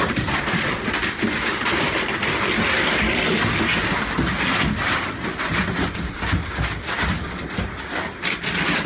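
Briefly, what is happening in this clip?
Newspaper spread over a kennel floor crinkling and rustling as bulldogs scramble over it, with frequent close knocks and scuffs from the phone being handled among the dogs.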